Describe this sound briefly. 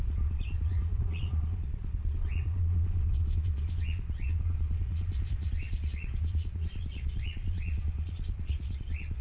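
Canaries giving short chirping calls scattered throughout.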